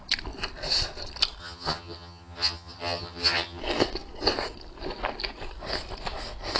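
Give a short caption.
A person chewing and biting hot pot food, aged bean curd skin with rice.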